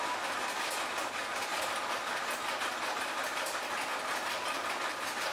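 Roller coaster train running on its track: a steady loud clattering rumble full of rapid irregular clicks.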